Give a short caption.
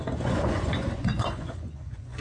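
Irregular clinks and knocks of hard objects being handled.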